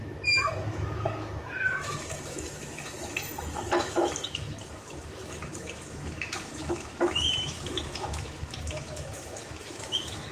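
Sliced bitter gourd frying in oil in a steel kadai, sizzling steadily, with a few sharp knocks against the pan about four and seven seconds in.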